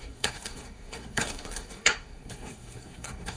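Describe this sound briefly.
Handling noises on a tabletop.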